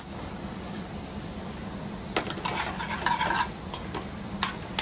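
Metal tongs clinking and scraping against an aluminium frying pan as noodles are tossed, with about eight sharp clicks spread through. A steady low hum runs underneath.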